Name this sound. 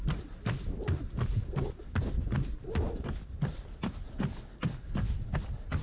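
footsteps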